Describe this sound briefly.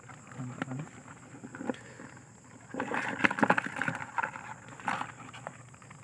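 Live mud crabs shifting and water splashing in a plastic tub as a hand stirs them.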